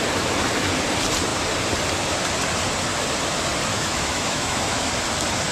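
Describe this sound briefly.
Rushing water of a mountain stream with small cascades, a steady hiss.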